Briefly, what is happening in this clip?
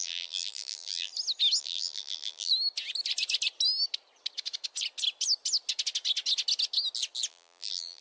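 Eurasian siskin singing: rapid twittering and trilling phrases of high chirps and whistles.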